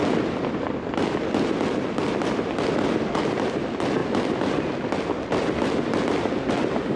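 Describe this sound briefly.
Fireworks display: a dense, continuous run of rapid crackling and popping from aerial shells bursting.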